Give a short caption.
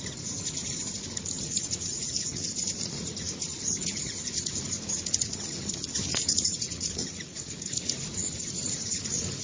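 A crowd of hummingbirds at feeders: dense, high-pitched chipping and twittering with many short ticks, over the low whir of their wings.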